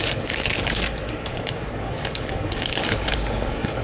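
Clear plastic bag of wax melts crinkling and crackling as it is handled, in scattered short crackles, densest about half a second in and again around two and a half seconds in.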